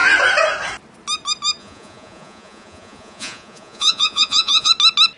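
A parrot mimicking a dog with one loud, rough 'woof'. Then come a few short high chirps, and near the end a fast run of squeaky repeated notes.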